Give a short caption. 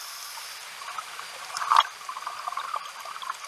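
Scuba regulator exhaust bubbles heard underwater.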